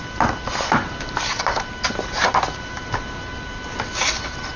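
Hands handling a hardback children's picture book: a few faint taps and clicks of the cover and pages, then a soft rustle as a page is turned near the end.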